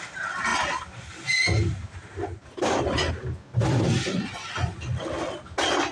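Glass soft-drink bottles clinking and rattling in plastic crates as the crates are handled, in irregular clatters about a second apart, with a brief high glassy ring near the start.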